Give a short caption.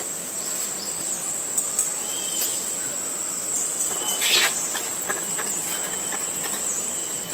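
Steady high-pitched drone of forest insects.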